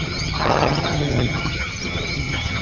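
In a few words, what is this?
ambience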